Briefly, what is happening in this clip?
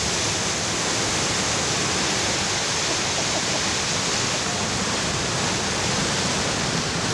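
Heavy surf breaking over and pouring between coastal rocks: a steady, continuous rush of churning white water.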